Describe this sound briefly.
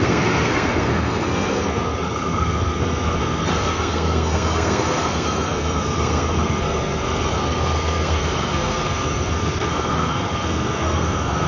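Steady city street noise: a continuous low mechanical rumble and hum.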